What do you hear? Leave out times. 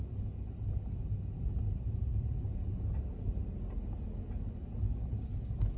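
Toyota HiAce minibus with a 2.8-litre diesel, heard from inside the cabin while driving: a steady low rumble of engine and road noise that swells and eases, with a few sharp rattles.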